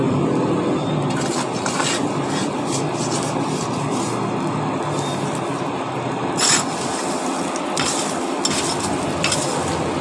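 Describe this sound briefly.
Charcoal forge fire burning hard with air blown through it, a steady rush, as steel oil-palm sickle blades are heated to red heat for hardening in oil.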